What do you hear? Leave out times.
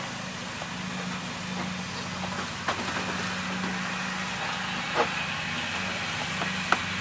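A steady low hum, with a few faint clicks and taps.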